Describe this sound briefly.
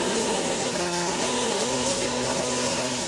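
Mud-bog truck's engine revving hard as it churns through a deep mud pit.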